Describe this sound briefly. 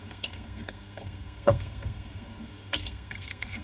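Scattered light clicks and taps of small metal and plastic engine parts and tools being handled on a workbench.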